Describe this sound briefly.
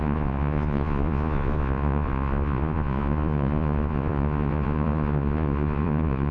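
Steady rush of wind and road noise from riding a Nanrobot D6+ electric scooter at speed, heavy on the low end, with a faint steady whine underneath and a few brief hissy flurries.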